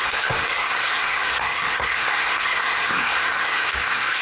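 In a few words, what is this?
frying meat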